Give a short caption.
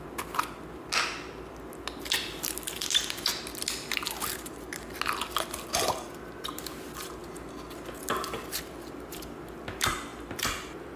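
Slime being squeezed out of tubs and pressed and handled by hand in a bowl.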